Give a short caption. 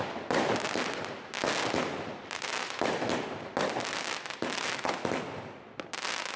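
Consumer fireworks battery firing shot after shot.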